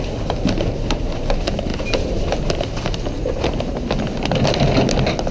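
Footsteps walking at a steady pace, sharp clicks about two or three a second, over the low rumble of a busy terminal hall.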